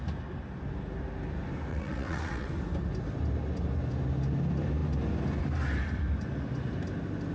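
A vehicle driving on the road: steady engine and road noise, swelling somewhat in the middle, with a few passing whooshes.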